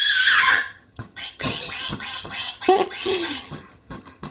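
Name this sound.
toy quacker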